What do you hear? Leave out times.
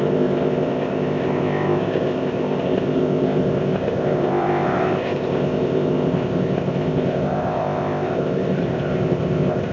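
Yamaha MT-07's parallel-twin engine heard from the bike while riding, through an aftermarket Mivv GP carbon exhaust, its pitch repeatedly rising under throttle and falling as the throttle closes, over and over through a series of bends.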